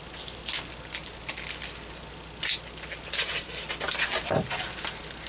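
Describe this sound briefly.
Fumbling attempt to open the packaging of a new deck of playing cards: scattered crinkles and small tearing sounds.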